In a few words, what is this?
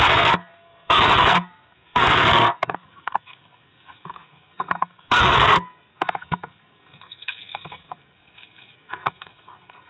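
airsoft gun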